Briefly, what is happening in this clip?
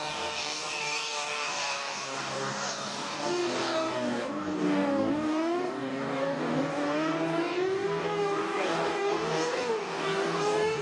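Race car engines running hard around a circuit, one car after another.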